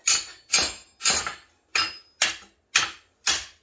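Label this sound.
hammer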